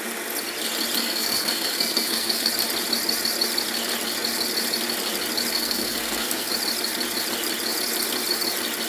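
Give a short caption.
Mini lathe running steadily, its motor and drive humming, as an insert tool turns down the outside of a POM (acetal) plastic nut.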